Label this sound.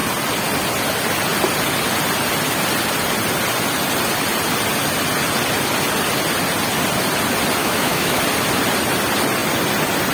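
rushing water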